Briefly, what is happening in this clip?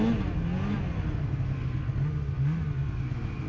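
Mountain snowmobile engine revving hard in deep powder.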